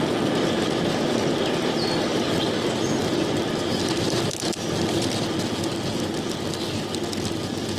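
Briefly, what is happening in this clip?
Road bike rolling on pavement.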